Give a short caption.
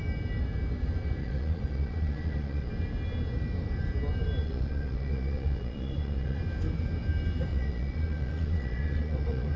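Steady low drone of a ship's running machinery, with a few faint high whining tones over it.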